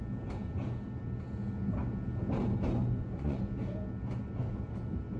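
Train running, heard from inside the passenger carriage: a steady low rumble with the wheels clacking over rail joints several times at irregular spacing.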